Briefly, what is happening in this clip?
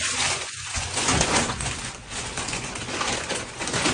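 Gift wrapping and packaging crinkling in irregular bursts as a present is unwrapped.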